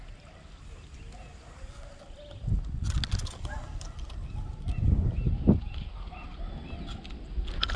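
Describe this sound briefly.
Wind buffeting the microphone as a low, steady rumble, broken by a few sharp knocks and rustles from handling and footsteps in the grass.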